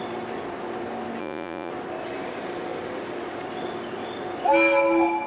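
485 series 3000-subseries electric train standing at the platform with a steady hum, then sounding its horn once about four and a half seconds in: one short, loud blast of under a second, the signal that it is about to depart.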